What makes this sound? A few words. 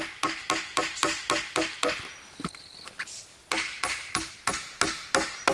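hatchet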